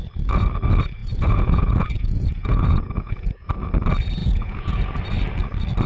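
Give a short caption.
Shower cap making machine running.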